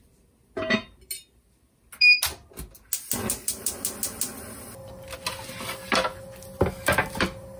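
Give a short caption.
Kitchen prep sounds. First a few knocks as an enamelled cast-iron pot is handled on a stone counter.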